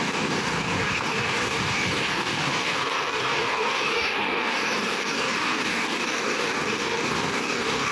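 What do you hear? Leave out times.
Bangladesh Railway motor trolley's small engine running loud as it passes on the track.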